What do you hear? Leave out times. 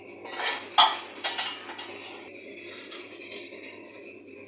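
Metal cooking pot and lid clattering and clinking several times.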